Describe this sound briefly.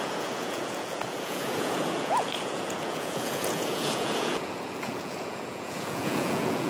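Ocean surf washing onto the beach, swelling and easing in several surges, with wind on the microphone.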